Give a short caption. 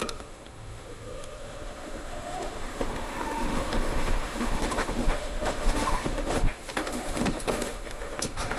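Mountain bike riding over a dirt trail.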